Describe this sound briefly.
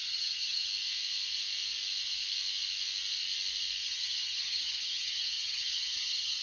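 Rear freehub of a Superteam full-carbon road wheel buzzing as the wheel spins freely: a fast, steady ratchet of the pawls.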